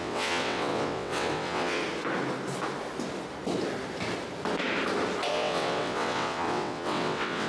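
Footsteps going down a flight of stairs, a steady tread of about two steps a second.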